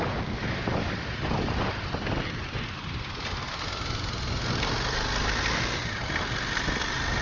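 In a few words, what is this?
motorcycle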